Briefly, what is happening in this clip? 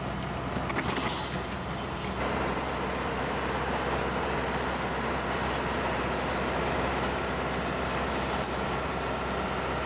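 Compact tractor engine running steadily under load as it drives a PTO-powered, counter-rotating soil conditioner rotor through soil, with a continuous churning noise and a few sharp clicks.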